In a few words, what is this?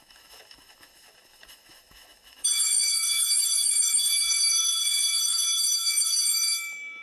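school bell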